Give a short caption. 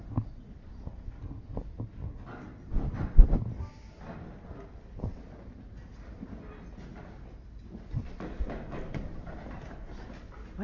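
Audience room ambience.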